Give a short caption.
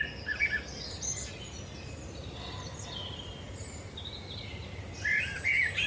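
Dawn-chorus birdsong in early spring.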